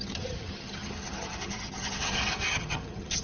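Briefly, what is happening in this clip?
Utility knife cutting and scraping through a block of honeycomb desiccant rotor media, in irregular rasping strokes with a few sharp snaps, over a steady low hum.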